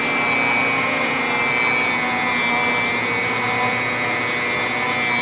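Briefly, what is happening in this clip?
Steady high-pitched whine of a small motor, its pitch wavering slightly.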